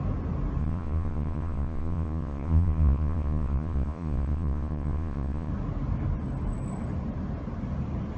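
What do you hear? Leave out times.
Car driving slowly on city streets.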